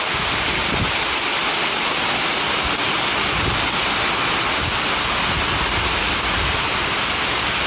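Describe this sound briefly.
Steady rain falling on wet interlocking brick paving, a continuous even hiss.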